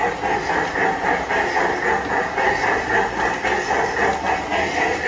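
PIKO G-scale model steam locomotive and coaches running round the track loop: a steady rolling rattle of wheels and motor that pulses a few times a second.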